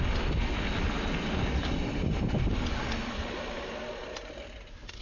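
Mountain bike descending a dirt trail: wind rushing over the microphone and a low rumble of tyres on the ground, with a few sharp clicks and rattles. The noise quietens about four seconds in.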